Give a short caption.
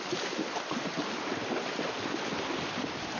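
Horses wading through a shallow river: continuous splashing and sloshing of water around their legs, with the river's rush underneath.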